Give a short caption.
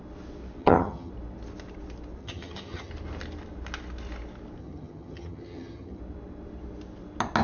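Small metal measuring spoon and glass jars clinking.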